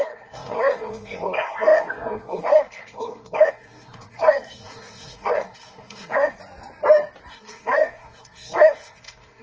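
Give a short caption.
Dogs barking and yipping.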